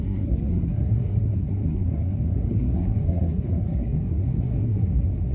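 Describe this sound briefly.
Steady deep roar of a jet airliner's engines and rushing air, heard from inside the passenger cabin on the approach to landing with the flaps extended.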